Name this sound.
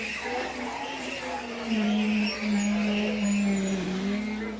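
truck engine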